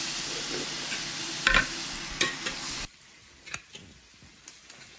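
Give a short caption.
Pork belly and thin-sliced beef sizzling steadily on a ridged electric grill pan, with a few light clicks.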